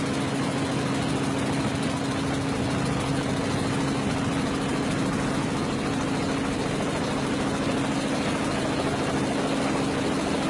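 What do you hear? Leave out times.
Helicopter engine and rotor noise heard from on board, a loud steady drone with a constant low hum.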